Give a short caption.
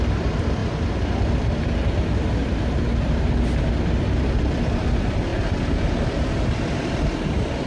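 Steady low rumble of city traffic, with no thunder from the storm overhead.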